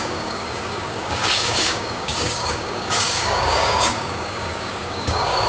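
Bosch BGS21X320 bagless canister vacuum cleaner running, with a faint steady high whine. Its suction noise swells and eases about every two seconds as the hose nozzle works over the suitcase's fabric lining.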